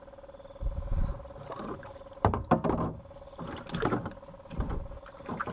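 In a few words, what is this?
boat handling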